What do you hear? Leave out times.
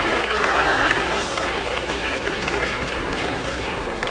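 Audience in an auditorium clapping steadily, with murmuring voices mixed in.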